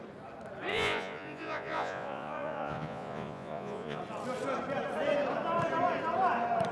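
Football players shouting and calling to each other during a match, several voices overlapping and echoing in a large hall, with one loud high-pitched call about half a second in. A few sharp knocks of the ball being kicked come through around the middle.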